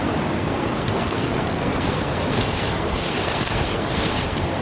Pamphill, Dorset, UK - The spirit of King Arthur trapped in a Raven
I thought I was recording a Raven on Badbury Rings but a friend found a book recently that tells that King Arthurs Spirit was trapped in a raven there. If his spirit lives on, here it is captured in sound.